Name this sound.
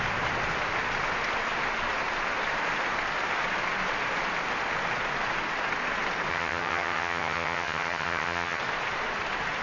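audience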